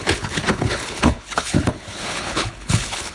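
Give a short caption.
Cardboard box being opened by hand: irregular scrapes, knocks and rustles as the lid and flaps are lifted and folded back.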